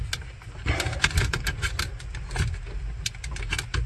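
Irregular small clicks and rustles of stiff electrical wires and a plastic terminal-strip connector being handled, over a low rumble.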